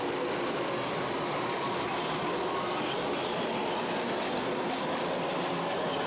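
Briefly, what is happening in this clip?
Toronto subway train passing close by at speed, a steady loud roar with wheels clacking over rail joints.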